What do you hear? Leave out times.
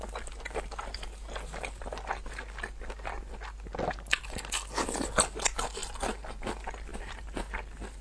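Close-miked biting and chewing of oily braised pig intestines: a steady run of wet mouth clicks and smacks.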